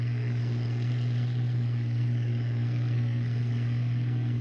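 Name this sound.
vehicle engine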